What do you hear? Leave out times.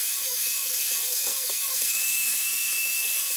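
Corded angle grinder running at speed with a shaping disc cutting grooves into the edge of a cherry board, its whine dipping in pitch over and over as the disc bites into the wood.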